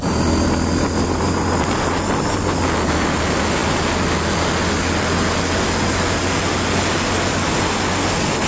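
Motorcycle cruising at a steady speed: loud wind rush across the microphone over the low, steady hum of the engine.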